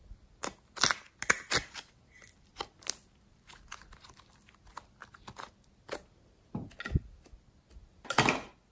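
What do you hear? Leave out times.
Foam clay being pried out of a plastic tray and handled: irregular soft tearing and crackling, with a few sharp taps on plastic.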